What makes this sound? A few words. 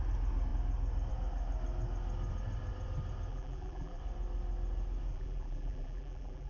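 diesel train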